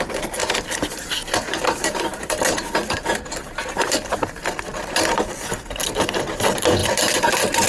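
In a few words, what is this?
fuel pump assembly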